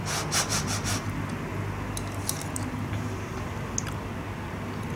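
Eating a hot spoonful of soup: several quick puffs of breath through the mouth to cool it, then a few faint clicks of a metal spoon against the bowl.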